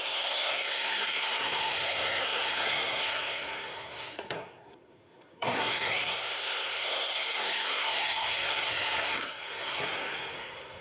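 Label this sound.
miter saw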